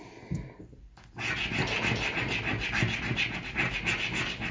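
Scratch-off lottery ticket having its coating scraped off in quick, closely spaced rasping strokes. The scratching starts about one and a half seconds in and keeps going steadily.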